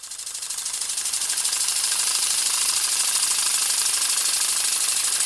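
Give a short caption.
Water sprinklers running.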